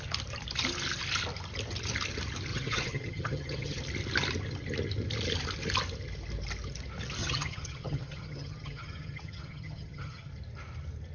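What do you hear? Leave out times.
Raw chicken pieces being emptied from a plastic bag into a stainless steel sink and handled wet, with plastic rustling, dripping liquid and small knocks and clicks.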